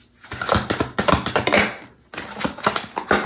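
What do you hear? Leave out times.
Stiff round fortune cards being shuffled and handled, a rapid patter of card clicks and riffles in three bursts with short pauses between them.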